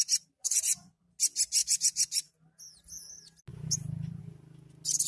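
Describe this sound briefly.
Brown-throated sunbird (sogok ontong) singing in short, very high-pitched bursts of fast trills and chips, broken by brief gaps.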